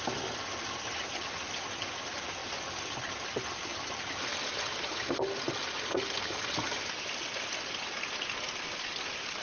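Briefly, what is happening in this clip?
Steady trickle of running water with light clinks and knocks as fish and spices are packed into glass jars.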